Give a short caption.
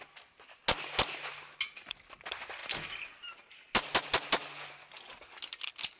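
Semi-automatic pistol fired in quick strings of shots, runs of two to five sharp reports in rapid succession.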